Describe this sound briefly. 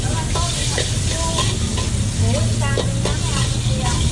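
Meat frying in hot oil in a large wok, sizzling steadily, while a metal wok spatula scrapes and taps against the pan again and again, over a steady low rumble.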